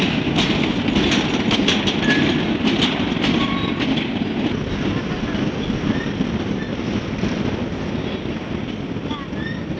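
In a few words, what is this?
freight train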